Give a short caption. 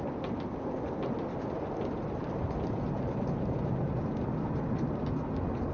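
Wood logs burning in a fireplace: a steady rushing noise of the flames with scattered, irregular sharp crackles and pops.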